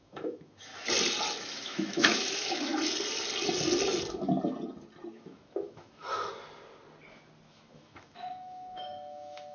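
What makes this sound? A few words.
faucet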